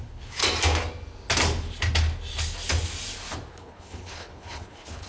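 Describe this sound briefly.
Steel roll cage tubes from a Wolfe Racecraft 25.5 cage kit knocking and scraping against the rest of the cage and the car's bare metal body as they are fitted, a string of irregular clanks and thumps.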